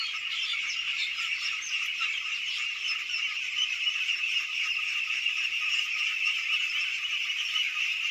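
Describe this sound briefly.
A large flock of young domestic ducks calling all at once: a dense, steady, high-pitched chorus of overlapping calls with no break.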